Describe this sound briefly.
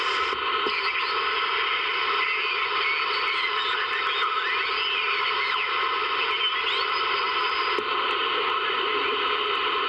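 Static hiss from a Ranger VR-9000 multimode CB receiver tuned across the upper 11-meter band around 27.6 MHz.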